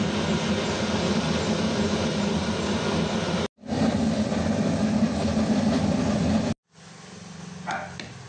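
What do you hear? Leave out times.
Homemade kerosene burner, blown with compressor air, blasting a flame over a clay melting crucible with a loud steady rushing hiss.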